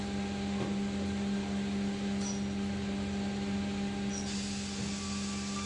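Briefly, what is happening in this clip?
Dassa Makina edge banding machine running with a steady motor hum.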